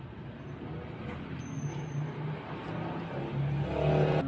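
Road traffic: a motor vehicle engine running, getting louder about four seconds in.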